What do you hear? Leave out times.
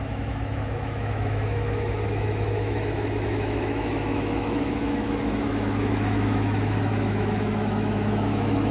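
Komatsu GD655 motor grader's diesel engine running steadily under load as it works material.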